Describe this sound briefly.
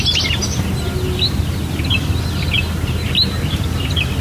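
Wild birds chirping and calling from the hillside scrub: many short high chirps and a few whistles throughout.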